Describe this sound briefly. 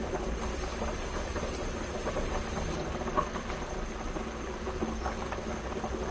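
Dark-stock velouté sauce simmering in a pan around pieces of beef, with a steady bubbling.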